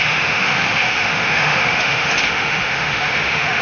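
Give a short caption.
Bicycle rolling fast down a weathered concrete bobsleigh track.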